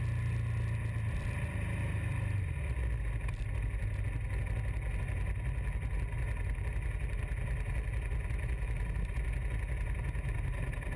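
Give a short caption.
Ducati 1098S's V-twin motorcycle engine running on the road.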